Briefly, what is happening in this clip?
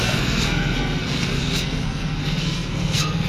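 A steady low mechanical drone, like an engine or motor running nearby, with a few light clicks and scrapes from a spreader working body putty onto a metal fuel tank.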